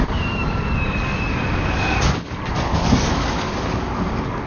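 Road-vehicle noise: a steady rush of car sound with a thin, slightly falling high tone for about two seconds. A sudden break follows, then rougher rumbling noise with a few short knocks.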